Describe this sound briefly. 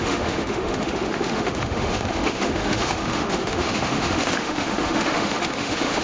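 Downhill mountain bike running over a rough dirt trail: a steady dense clatter of rattling and knocking with tyre noise, picked up by a camera taped to the front fork.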